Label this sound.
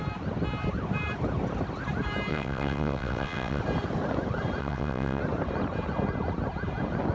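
siren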